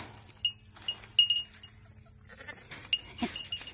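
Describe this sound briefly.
Small goats pulling hay through a metal grid hay feeder, with scattered clicks and rattles.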